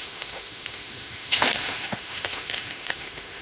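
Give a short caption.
Scattered small clicks and crackles of hands peeling scalded skin off chicken feet.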